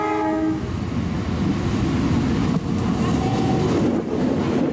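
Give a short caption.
A train on the move: a steady low rumble.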